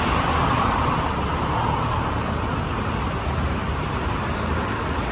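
Steady rumble of road traffic with no distinct events.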